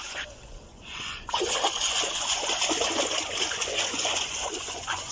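Children splashing water with their hands in shallow water, a steady run of splashes that gets louder about one and a half seconds in.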